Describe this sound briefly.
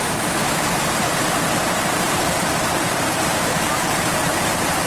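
Steady rush and churn of floodwater as a vehicle drives through it, with a low steady hum underneath.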